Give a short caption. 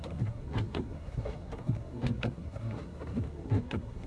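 Inside a car driving through deep snow: steady low road and engine rumble.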